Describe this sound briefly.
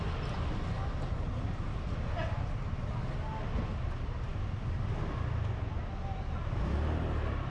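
Vehicle engine idling close by, a steady low rumble, with street traffic around it.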